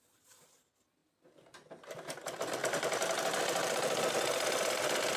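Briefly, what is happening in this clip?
Domestic sewing machine stitching a seam in cotton cloth, the bottom band of a salwar.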